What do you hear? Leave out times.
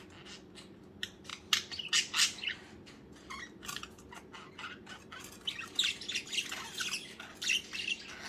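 Pet budgerigars chirping and warbling in their cage.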